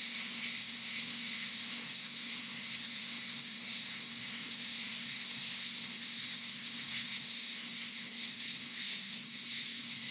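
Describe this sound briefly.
Compressed air hissing steadily out of an air compressor tank's opened valve, slowly fading as the tank pressure drops.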